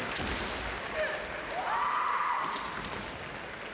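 Kendo competitors' kiai: a short cry, then a long drawn-out shout that rises and is held for about a second. A few thuds, from stamping feet or shinai strikes, fall around it.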